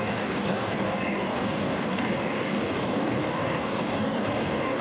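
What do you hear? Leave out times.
Double-stack intermodal freight cars rolling past at close range: a loud, steady rumble of steel wheels on the rails, with faint steady ringing tones running through it.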